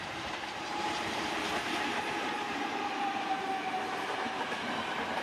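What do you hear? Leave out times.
Locomotive-hauled passenger train passing close by at speed: a steady loud rush of wheels on rails.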